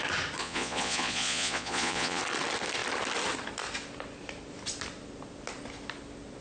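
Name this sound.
packaging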